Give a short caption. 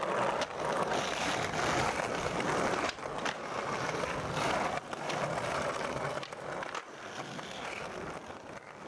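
Skateboard wheels rolling on concrete pavement.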